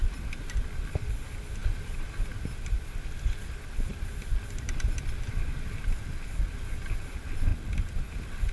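Wind buffeting the microphone of a camera on a moving tandem bicycle, a steady low rumble that rises and falls, with a few light clicks and rattles as the bike rolls along a paved path.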